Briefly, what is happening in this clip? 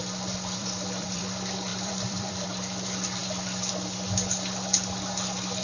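Ground-beef burger patty frying in a cast iron skillet over a gas flame: a steady sizzling hiss, over a steady low hum, with a few light clicks and ticks.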